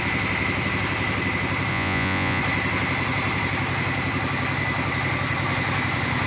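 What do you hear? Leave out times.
Large vertical sawmill band saw running steadily while its blade rips lengthwise through a log, a steady high-pitched whine over the drone of the machine.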